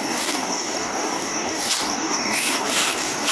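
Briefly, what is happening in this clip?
Footsteps crunching and rustling through dry leaves and undergrowth, a string of irregular short crunches over a steady high-pitched drone.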